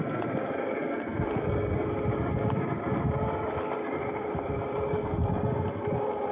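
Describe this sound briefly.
Electric motor and geared drivetrain of a 1/10 scale RC rock crawler whining steadily as it drives, with scattered crunches and knocks from the tyres and chassis working over dirt and rocks.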